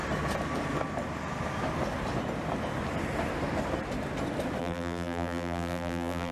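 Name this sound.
tram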